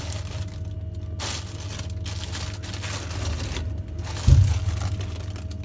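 Thin plastic bag crinkling and rustling as it is handled and pushed onto a fridge shelf, with a louder rustle about one and a half seconds in and a soft thump near the end.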